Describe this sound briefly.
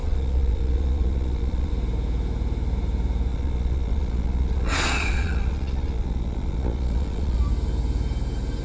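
Fukuoka City Subway 1000N series electric train standing at the platform with a steady low rumble and hum.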